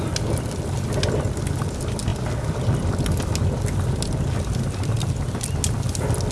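Steady low outdoor rumble, like wind on the microphone or distant traffic, with scattered light clicks and scuffs.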